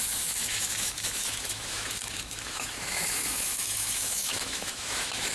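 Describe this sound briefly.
Knife cutting raw moose meat off the rib bones over a wooden chopping block, a continuous noisy cutting and tearing with many short sharp clicks of the blade scattered throughout.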